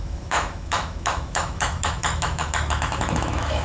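A ping pong ball dropped onto a hard floor, bouncing with quicker and quicker, fainter clicks until it settles near the end.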